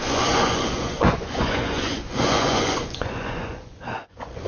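A small plastic cooler being handled: one sharp click about a second in, amid soft hissing noise that comes in two stretches.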